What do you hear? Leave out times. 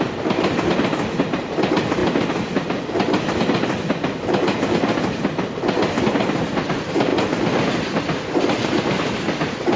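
Freight train of tank wagons rolling through a level crossing, wheels and cars rumbling, with the crossing's warning bell ringing steadily.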